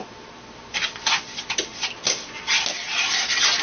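Wooden spoon stirring sugar into melted butter in a pot, scraping the pan with a few sharp knocks; the scraping turns continuous in the last second.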